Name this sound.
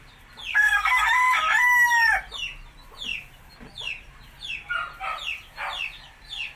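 rooster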